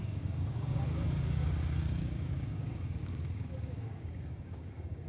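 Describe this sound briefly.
Low, steady rumble of a motor vehicle engine running close by, with faint voices underneath.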